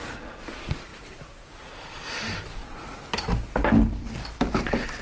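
Someone rummaging through items on a shelf in a small shed: faint handling and rustling, then several light knocks and clatters in the second half as objects are moved.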